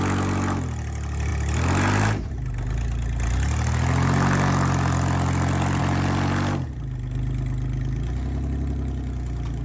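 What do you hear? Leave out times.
Suzuki Samurai's four-cylinder engine pulling under throttle while rock crawling.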